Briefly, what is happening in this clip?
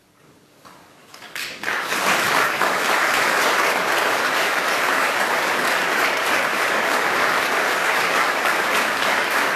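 Audience applause.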